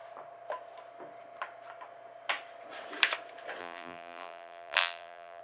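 Scattered rustles and light clicks of bedding and a handheld phone as a person shifts about in bed and lies back, the sharpest rustle about four and a half seconds in. A faint steady hum sits beneath.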